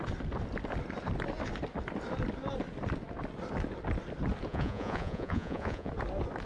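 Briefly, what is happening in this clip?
Footsteps of several runners on a gravel path, a continuous run of quick footfalls.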